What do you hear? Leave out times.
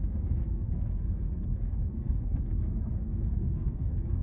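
A car's steady low rumble of engine and road noise while driving, heard from inside the cabin.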